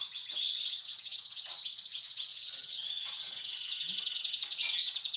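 Many caged canaries singing and chirping together in a dense, continuous run of fast trills, with a sharp click near the end.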